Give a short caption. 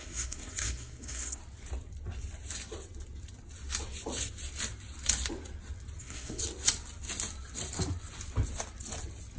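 Kitchen knife scraping the scales off a sea mullet in a rapid, irregular run of short rasping strokes against the skin.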